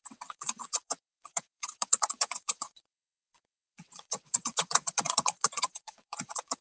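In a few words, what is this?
keyboard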